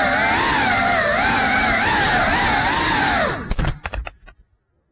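GEPRC Cinelog 35 cinewhoop's motors and ducted propellers whining, the pitch rising and falling with the throttle. About three and a half seconds in, the whine breaks off into a few quick knocks as the drone crashes, then the sound cuts off.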